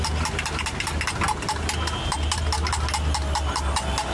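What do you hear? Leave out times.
Eggs being beaten by hand in a small steel bowl.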